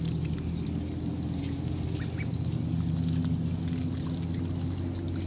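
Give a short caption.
Young ducks and ducklings swimming in a water tank, giving short scattered peeps and quacks.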